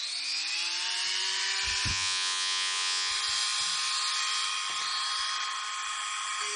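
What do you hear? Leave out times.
A handheld rotary tool spins up with a rising whine and runs steadily, its pitch sagging slightly as it cuts a hole in an ABS plastic project box.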